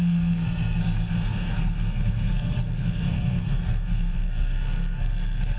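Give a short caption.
Engine of the vehicle carrying the camera running at a steady cruise, with a constant rush of road and wind noise.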